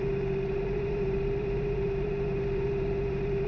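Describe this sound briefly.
New Holland tractor's diesel engine running at a steady, even speed during tillage, with no change in pitch or loudness.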